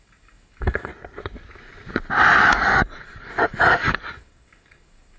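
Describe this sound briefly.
Close rustling and scraping against the body-worn camera as its wearer shifts behind cover, with several sharp clicks.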